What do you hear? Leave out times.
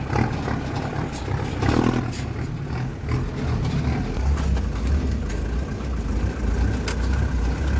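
Daihatsu Taft diesel 4x4 driving over a rough dirt track: the engine drones under load while the body and roof rack knock and rattle over the bumps.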